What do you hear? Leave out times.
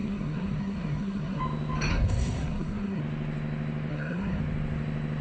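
Steady low hum of a ship's machinery running, with a few brief faint noises on top.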